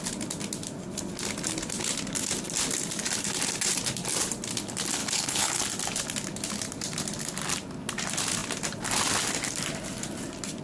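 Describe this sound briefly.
Metallized anti-static shielding bag crinkling and crackling as hands peel it off a motherboard. The crinkling is busy for most of the stretch.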